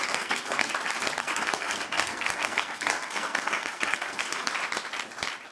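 A crowd applauding, many hands clapping steadily, then fading out near the end.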